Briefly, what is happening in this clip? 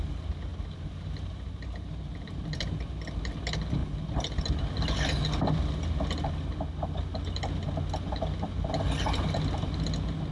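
A 1980 Toyota Corolla DX driving slowly, heard from inside the car: a steady low engine and road hum with scattered light knocks and rattles.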